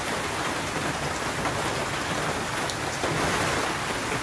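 Steady rain falling, an even, unbroken patter.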